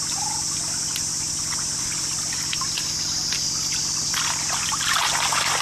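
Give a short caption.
Shallow stream trickling over rocks, with irregular splashing and sloshing as lettuce leaves are swished and rinsed in the water by hand.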